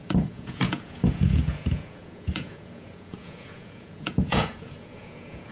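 Clicks and knocks of a wooden wire soap cutter being handled, as the arm is worked and the soap loaf is slid along its plastic channel. They come as a scattered series of separate knocks, the loudest about four seconds in.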